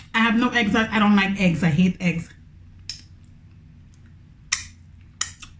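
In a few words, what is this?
glass bowl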